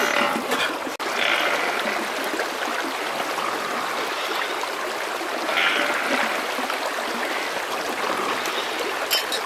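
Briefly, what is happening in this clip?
Flowing river water running steadily.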